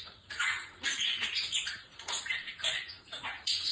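Budgerigar chattering and warbling: a fast, continuous run of short chirps, squeaks and clicks.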